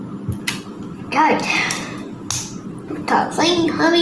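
Plastic Lego bricks clicking sharply twice as pieces are handled and pressed together, with a child's wordless vocal sounds sliding in pitch in between.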